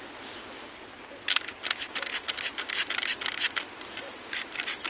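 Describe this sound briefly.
Small plastic toy water pistol pumped rapidly by its trigger, squirting short jets.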